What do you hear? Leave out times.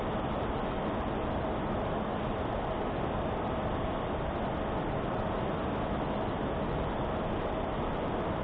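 S800 Reptile flying wing's electric pusher motor and propeller running at steady cruise throttle, heard from the plane's onboard camera: a constant whine under heavy wind rush.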